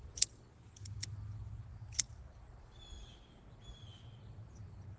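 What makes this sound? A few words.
folding knife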